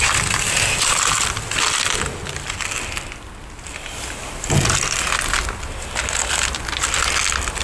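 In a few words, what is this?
footsteps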